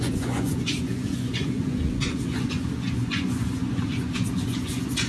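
A Boxer sniffing and mouthing at a hand makes faint scattered rustles and small soft clicks, over a steady low hum.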